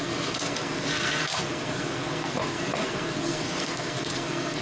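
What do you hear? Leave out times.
Steady low room hum.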